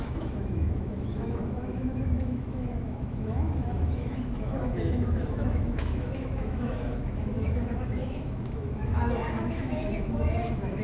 Alfaro, Obregon, León, Gto., Mexico - Pequeña plaza en la colonia Obregón.
Small plaza in neighborhood Obregon.
I made this recording on February 15, 2020, at 2:27 p.m.
I used a Tascam DR-05X with its built-in microphones and a Tascam WS-11 windshield.
Original Recording:
Type: Stereo
Pequeña plaza en la colonia Obregón.
Esta grabación la hice el 15 de febrero 2020 a las 14:27 horas.